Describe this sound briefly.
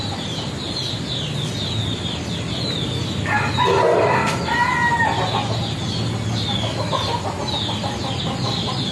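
Chickens clucking.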